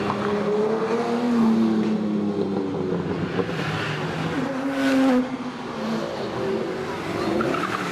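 Lamborghini Diablo VT 6.0's V12 with a Quicksilver aftermarket exhaust, accelerating hard away from a standing start. Its pitch climbs and drops back several times as it goes up through the gears. For the last couple of seconds a quieter engine from another car takes over.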